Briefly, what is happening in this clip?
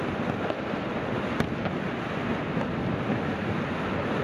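Mass New Year fireworks and firecrackers going off at once.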